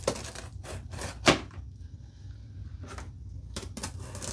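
Knife slitting the packing tape on a cardboard shipping box: scratching and scraping against the cardboard, with one sharp click about one and a half seconds in.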